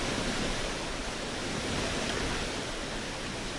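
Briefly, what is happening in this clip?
Loud, steady rush of a waterfall and fast-flowing creek water.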